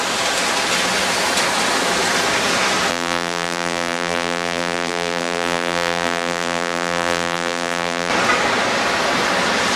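Steady city street traffic noise, with cars driving past.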